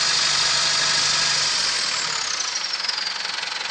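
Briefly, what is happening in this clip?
New Holland TS110 tractor's six-cylinder diesel engine running steadily at raised speed.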